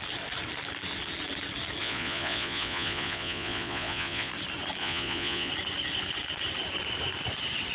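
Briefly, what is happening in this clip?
Light splashing and dripping of water as a cast net is hauled in by hand through a shallow pond, many small ticks over a steady high-pitched whine.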